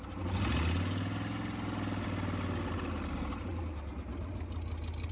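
A vehicle engine comes in abruptly and revs up about half a second in, then runs on steadily at a low, even speed.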